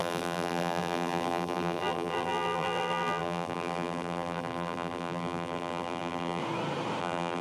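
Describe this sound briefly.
Vehicle horn honking.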